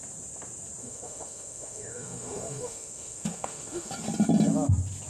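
Men's voices calling out over a steady high insect drone, with a short sharp thud about four and a half seconds in, as a heavy pot is manhandled off a truck.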